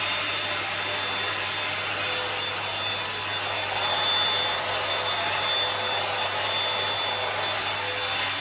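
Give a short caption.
Toni & Guy hot-air volumiser brush running steadily as it is worked through long hair: a continuous rush of blown air with a steady motor whine.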